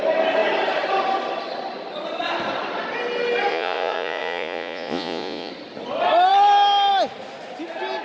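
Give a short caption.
Basketball bouncing on an indoor court during live play, with players and spectators shouting and calling out throughout, echoing in a large hall.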